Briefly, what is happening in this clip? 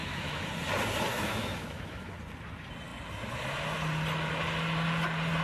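Renault Duster's 1.5-litre four-cylinder diesel engine running as the SUV is driven.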